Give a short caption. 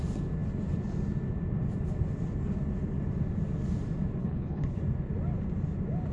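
Diesel truck engine running, heard from inside the cab as a steady low rumble, with a faint steady high tone over it.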